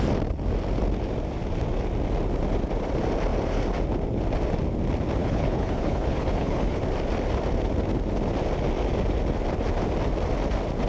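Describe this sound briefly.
Freefall wind rushing over a helmet camera's microphone, loud and steady.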